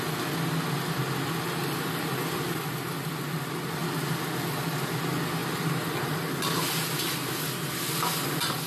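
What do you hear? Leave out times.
Chopped tomatoes sizzling in a hot wok while a metal spatula stirs and scrapes them.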